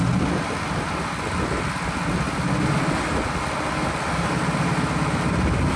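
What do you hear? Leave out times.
Ford 861 Powermaster tractor's four-cylinder gasoline engine running as the tractor is driven, its engine speed rising and falling a few times.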